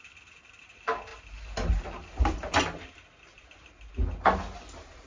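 A door being opened and handled: a sharp click, then rattling and knocks, and more knocks with a heavy low thud near the end.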